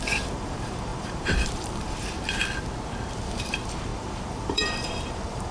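A knife cutting and scraping through a pie in its dish, with short clicks of metal on crockery about once a second and one sharp, ringing clink about four and a half seconds in.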